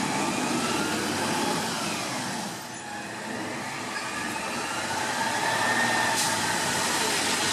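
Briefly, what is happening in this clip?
CNG-powered Peterbilt side-loader garbage truck's engine revving up and down as it runs the hydraulics of its Amrep automated arm.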